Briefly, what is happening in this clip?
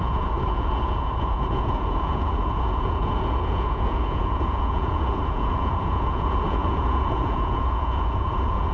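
Motorcycle riding at speed: a loud, steady roar of engine, wind and tyres with a faint steady whine.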